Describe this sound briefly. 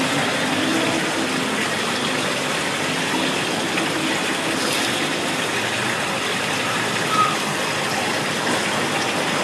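Aquarium water trickling steadily, a filter outflow running into the tank.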